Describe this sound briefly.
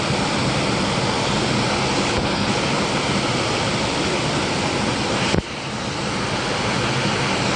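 Small mountain-stream waterfall pouring steadily into a rock plunge pool, a constant rush of water.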